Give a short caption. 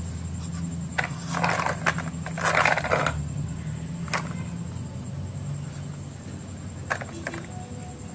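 Blue plastic toy truck handled and rolled, its plastic body and wheels scraping on a concrete floor in short, irregular bursts, over a faint steady low hum.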